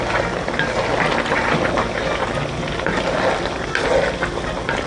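Wooden spatula stirring a thick beef stew in a metal wok, with a few short knocks and scrapes against the pan over the steady sizzle and bubbling of the sauce as it reduces.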